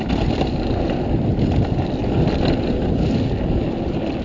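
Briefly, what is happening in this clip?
Mountain bike ride down a dirt forest trail heard from the rider's camera: low wind rumble on the microphone and tyres rolling over the dirt, with a few sharp knocks and rattles as the bike hits roots and rocks.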